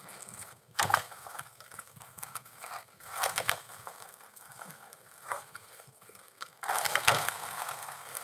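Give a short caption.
A dead standing tree being rocked and pushed over by hand: several sudden bursts of cracking wood and crunching snow.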